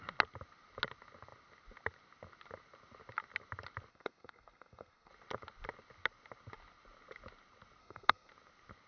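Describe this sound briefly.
Rain in a forest: many irregular ticks and taps of drops striking the camera and wet leaves, over a steady hiss.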